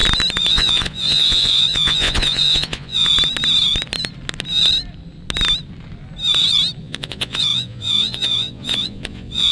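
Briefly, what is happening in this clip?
Rapid, irregular strings of firecracker-style bangs from mock-battle pyrotechnics.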